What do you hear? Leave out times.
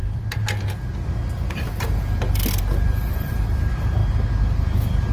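Hand tools on engine-bay bolts: scattered metallic clicks and clinks from a ratchet and a combination wrench.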